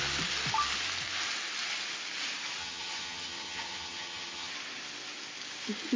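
Yaki udon frying in a hot pan: a steady sizzle that starts suddenly and slowly eases off.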